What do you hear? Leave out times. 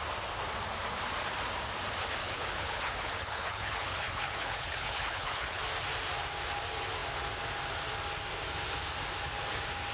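Boeing 787-8 airliner's Rolls-Royce Trent 1000 turbofans running as it lands and rolls out along the runway: a steady, loud jet noise over a deep rumble.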